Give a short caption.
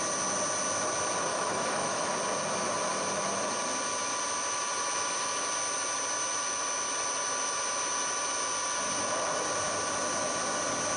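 Hafco HM 54GV milling machine running.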